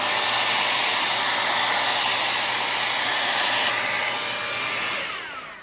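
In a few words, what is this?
hair styler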